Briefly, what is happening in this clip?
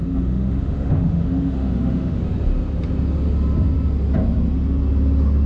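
Heavy diesel construction machinery running.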